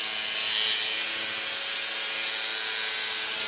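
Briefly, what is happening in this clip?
A Makita 4.5-inch angle grinder fitted with two back-to-back 24-grit sanding discs, grinding away crown molding to cope an inside-corner profile. A steady motor whine runs under a loud, gritty rasp of abrasive on wood.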